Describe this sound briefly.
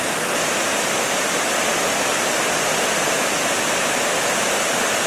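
Waterfall cascading over rocks: a loud, steady rush of water.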